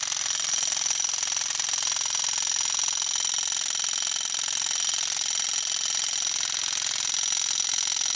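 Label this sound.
jackhammer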